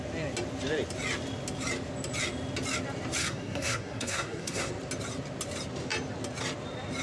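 Metal spatula scraping and slapping pav bhaji across a large flat tawa griddle, in quick repeated strokes about two to three a second, over a steady sizzle of the bhaji cooking on the hot griddle. One sharper clack of metal on the griddle about six seconds in.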